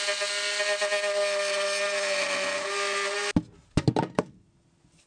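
Cordless oscillating multi-tool cutting through a painted wooden wall: a steady, high buzz that stops abruptly a little under three and a half seconds in. A few sharp knocks on the wood follow.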